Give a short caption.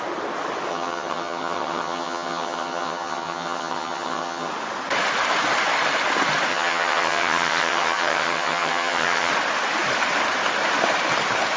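Shallow river rapids rushing over rocks.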